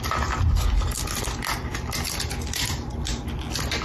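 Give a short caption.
Plastic wrapping crinkling and crackling in irregular small clicks as it is peeled off a Mini Brands capsule ball by hand.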